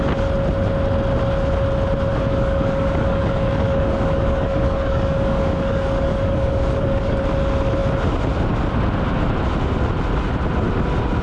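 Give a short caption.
Riding a Super Soco TC Max electric motorcycle: wind and road noise rushing over the GoPro's microphone, with a faint motor whine.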